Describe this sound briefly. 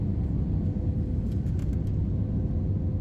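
Steady cabin noise inside an Airbus A320-232 on approach with flaps extended: a loud, even rumble of airflow and engines with a faint steady hum. Its engines are IAE V2500 turbofans.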